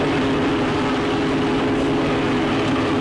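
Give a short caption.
Combine harvester running steadily under load while harvesting, its engine and machinery heard from inside the cab as a constant hum.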